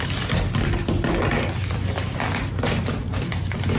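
Paper being folded and creased by hand on a tabletop: soft, scattered rustles with a few light taps as fingers press the folds down.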